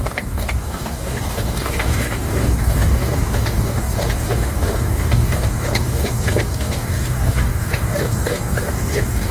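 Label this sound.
dog drinking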